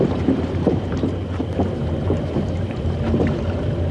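Waterside ambience on a wooden dock: a low steady hum with water lapping and soft, irregular knocks scattered throughout.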